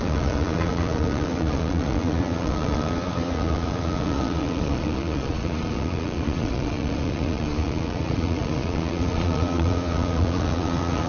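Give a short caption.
Steady rumble and hiss of a parked airliner during boarding, with a faint high tone running through it and a couple of light clicks.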